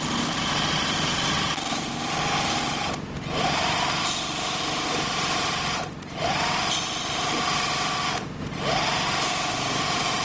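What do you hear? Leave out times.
Small metal lathe running and turning brass round stock, stopping briefly several times, with the motor's whine rising in pitch each time it starts again.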